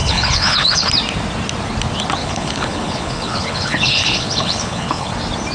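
Small birds chirping in runs of quick high notes, twice, with a brief low thump just after the start.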